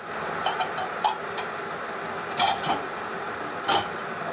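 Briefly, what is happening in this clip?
A steady machine hum.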